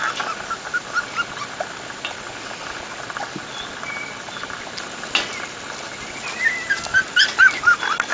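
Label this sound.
puppy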